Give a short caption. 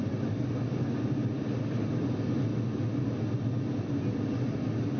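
Steady propeller and engine drone of an ATR 42-600 turboprop, with its twin Pratt & Whitney PW127 engines, heard inside the passenger cabin in flight. The drone stays even in pitch and level throughout.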